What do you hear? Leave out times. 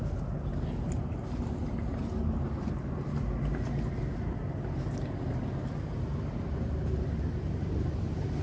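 Steady low rumble of motor vehicles, a continuous engine hum with no distinct events.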